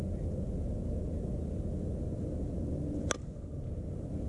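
A softball bat hitting a pitched softball once: a single sharp crack about three seconds in, over a steady low rumble.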